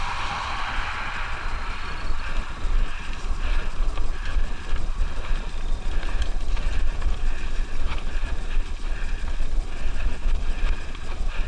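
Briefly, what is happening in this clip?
Wind buffeting the helmet-camera microphone as a hardtail mountain bike rolls down a leaf-covered dirt singletrack, the tyres hissing over the trail, with a brighter stretch of hiss early on.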